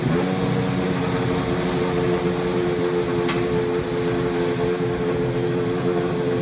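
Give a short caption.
Formula 1 car's turbocharged V6 engine running on track, its pitch sweeping up and down through gear changes and throttle.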